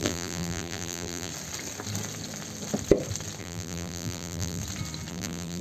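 Sliced champignon mushrooms sizzling as they fry in hot oil on a steel saj griddle, just tipped in. There is one sharp click about two and a half seconds in.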